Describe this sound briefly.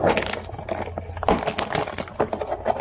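Plastic shrink-wrap crinkling and tearing as a baseball card blaster box is unwrapped and opened, with sharp clicks and rustling of the cardboard box and foil card packs being handled.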